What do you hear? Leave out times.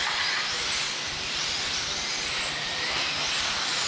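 A pack of electric 1/10-scale 2WD off-road RC buggies racing together: a steady blend of motor whine and tyre noise.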